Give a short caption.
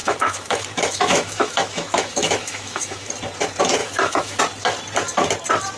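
Wooden spatula knocking and scraping against a steel kadai while chopped tomatoes are stirred, in quick irregular clusters of clicks and taps.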